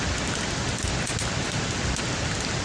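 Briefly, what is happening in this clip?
Fire crackling in a fireplace.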